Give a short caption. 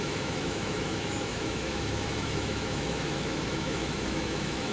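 GWR 5700 Class pannier tank locomotive standing in steam while its tanks are filled from a water column: a steady rushing noise of water and escaping steam.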